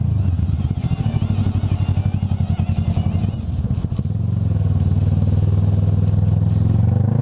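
Kawasaki ER-6n's parallel-twin engine running while riding, its note easing briefly partway through and then climbing in pitch near the end as the bike accelerates.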